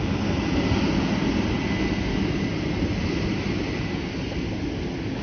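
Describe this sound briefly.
An engine running steadily.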